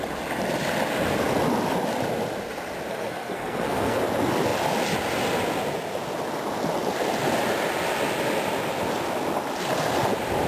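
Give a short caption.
Small waves washing up and back over a sandy beach at the water's edge.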